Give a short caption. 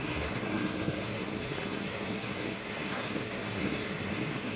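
Ocean surf washing up on a beach.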